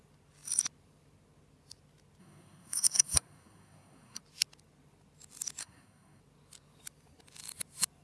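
Lego bricks being handled and pressed together: scattered short plastic clicks and snaps. A cluster comes about three seconds in and ends in the loudest snap, and a few more clicks come near the end.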